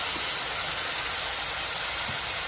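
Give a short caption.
Squid adobo with onion and garlic sizzling and simmering in a pot.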